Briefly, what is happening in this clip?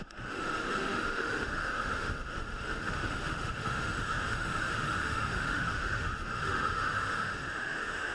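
Super Puma helicopter hovering close by, its rotor and turbines running as a steady heavy noise with a high whine on top.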